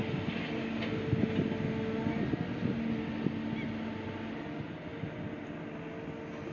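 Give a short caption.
A steady mechanical hum, with a low drone and a higher tone above it over general city noise.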